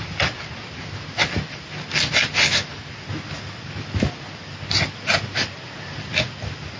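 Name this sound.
utensil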